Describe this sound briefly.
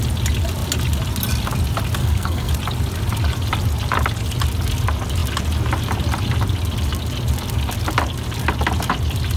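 A pestle grinding peanut sauce on a plate for ketoprak, rubbing and scraping against the plate.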